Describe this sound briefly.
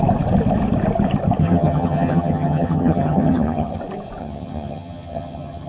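Scuba breathing heard underwater.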